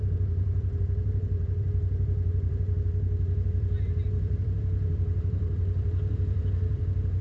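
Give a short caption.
ATV engines running through mud, the revs rising and falling several times.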